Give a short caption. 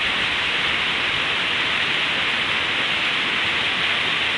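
Heavy rain falling steadily on a lawn and trees: a dense, even hiss.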